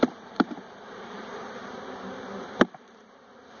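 Honeybees buzzing steadily around an opened hive. There are three sharp knocks of wooden hive frames being handled: two near the start and one just before three seconds in. After that the buzzing drops quieter.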